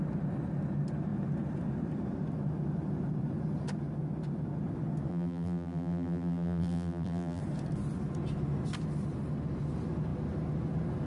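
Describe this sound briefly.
Steady cabin drone of a Boeing 737-800 airliner in cruise: its CFM56 jet engines and the airflow over the fuselage, heard from a seat beside the engine.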